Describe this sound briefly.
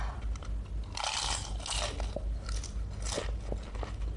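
Close-miked crunching and chewing of pani puri, the crisp puri shells cracking between the teeth in many short sharp crunches, with a few louder rushes of noise now and then, over a steady low hum.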